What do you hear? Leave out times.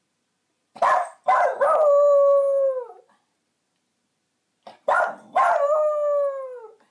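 Small dog howling in four bouts. Each bout starts with a couple of sharp yips and runs into a long howl that slowly falls in pitch; the last bout is shorter. The howling is set off by a fire siren, which is not heard under it.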